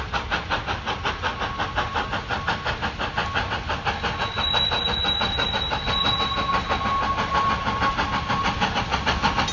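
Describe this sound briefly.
Steam train running with a steady rhythmic clatter and hiss.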